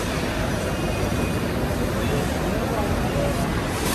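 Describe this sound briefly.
Steady background noise of a tractor assembly plant floor.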